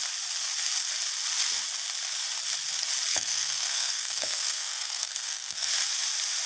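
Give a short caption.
Fried rice sizzling steadily in a non-stick wok as a wooden spatula stirs and turns it, with scattered light scrapes and taps of the spatula on the pan.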